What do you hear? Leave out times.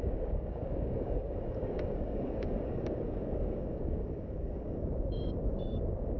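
Airflow rushing over the microphone of a camera carried by a paraglider in flight: a loud, steady low rumble. A few times, runs of short high beeps from the paragliding variometer.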